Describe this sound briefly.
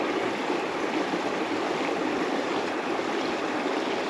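A small mountain stream running steadily over rocks, with a few faint, sharp clicks scattered through it.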